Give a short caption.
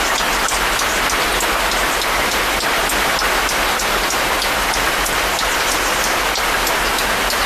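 Rain falling on a car, heard from inside the cabin.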